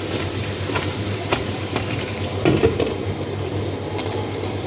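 Peanuts boiling in water in a covered pan: a steady bubbling hiss, with a few light knocks of pan or lid, the loudest about two and a half seconds in.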